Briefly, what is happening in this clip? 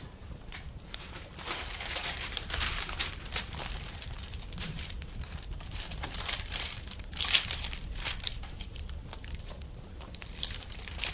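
Baking paper crinkling and rustling in irregular bursts as it is handled and folded.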